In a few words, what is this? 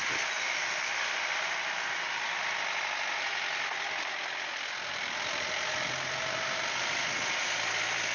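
vehicle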